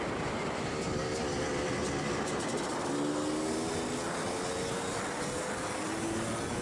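Supermoto racing motorcycle under way at speed, heavy wind rush on the onboard microphone over the engine, whose note rises a couple of times as the bike accelerates out of the bends.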